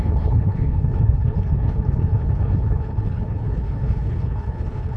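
Cinematic sound-design drone: a deep, heavy rumble under a steady held two-note hum, slowly fading out.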